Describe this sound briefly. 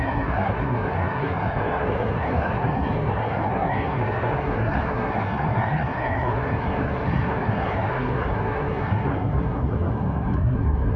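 Indian Railways passenger trains running at speed, heard from an open coach door.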